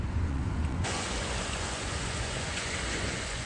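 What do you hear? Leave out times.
Small waves washing up on a sandy beach, with wind on the microphone.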